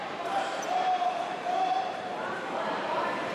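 Indistinct voices of people talking and calling out, echoing in a large hall, with a sharp knock near the end.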